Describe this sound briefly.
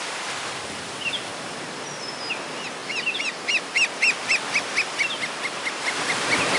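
Ocean surf breaking and washing ashore.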